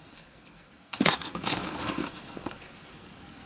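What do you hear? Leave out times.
Hands working a foam model-plane fuselage.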